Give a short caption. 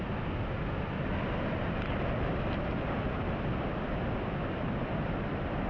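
Waterfall rushing: a loud, steady roar of falling water.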